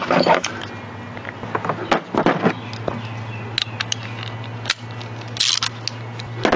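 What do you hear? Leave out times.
Chrome steel sockets clinking against each other and the plastic case as they are picked out of a socket set, in scattered sharp clicks.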